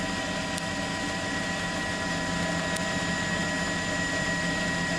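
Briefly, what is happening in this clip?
Helicopter engine and rotor noise: a steady, loud drone with several high whining tones held at a constant pitch.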